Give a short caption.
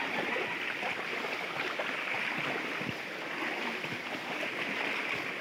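Flowing stream water, a steady rushing hiss.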